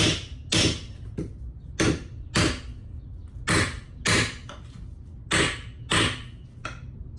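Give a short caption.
A Stanley hammer strikes the steel spring seat on an upside-down BMW F80 M3 front strut, knocking the seat loose so it can come off.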